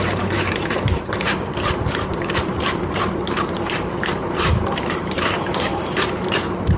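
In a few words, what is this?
spoon and strainer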